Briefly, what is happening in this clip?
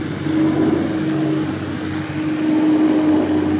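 A steady motor hum: a low pitched drone that swells and eases slightly in loudness.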